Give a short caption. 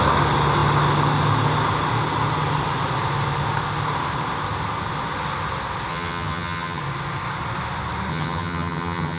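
Aerial ladder fire truck driving on a wet road.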